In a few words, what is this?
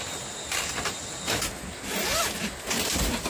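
suitcase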